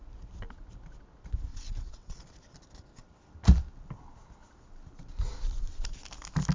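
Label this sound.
foil wrapper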